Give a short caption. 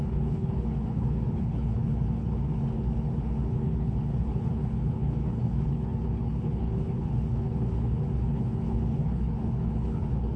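Steady, loud cabin noise inside a Boeing 717-200 airliner descending on approach: a low rumble of airflow and the rear-mounted Rolls-Royce BR715 turbofans, with a steady low hum running through it.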